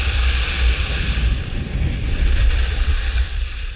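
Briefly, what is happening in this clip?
Wind buffeting the microphone of a skier's camera, mixed with the hiss and scrape of skis carving on groomed snow.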